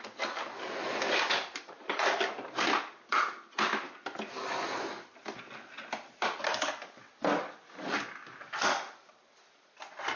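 Irregular sharp clacks and knocks of hard plastic as items are set into and shifted about in an MTM plastic ammo case and its lid is handled, with a brief rustle about four and a half seconds in.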